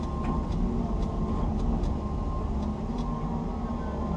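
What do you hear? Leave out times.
Komatsu PC160 excavator's diesel engine and hydraulics running steadily under load as heard from inside the cab: a deep drone with a hum that shifts in pitch as the boom and bucket move, and a few short knocks.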